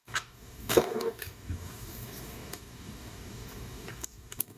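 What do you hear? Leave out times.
Scattered small clicks and taps of a plastic handlebar clamp, a screw and a ridged washer being handled and fitted together, over a faint steady hum.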